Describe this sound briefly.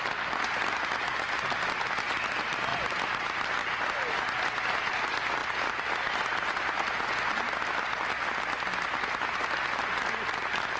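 A large audience applauding steadily, a continuous ovation of many hands clapping at an even level.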